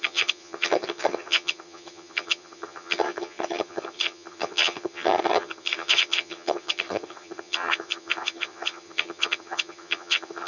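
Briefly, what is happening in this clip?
Computer mouse clicking rapidly and irregularly over a steady electrical hum.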